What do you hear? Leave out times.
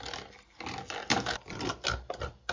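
Wire whisk beating a wet spice marinade in a plastic tub: a scraping, sloshing mix that comes in two long stretches.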